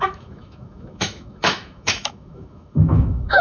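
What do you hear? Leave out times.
A woman laughing hard.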